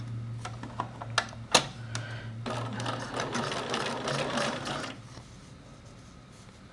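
Electric sewing machine stitching a top stitch through fabric along a zipper: a steady motor hum with needle whirr that stops about two-thirds of the way through. A few light clicks come about one and a half seconds in.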